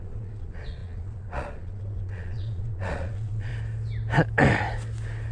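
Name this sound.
breathing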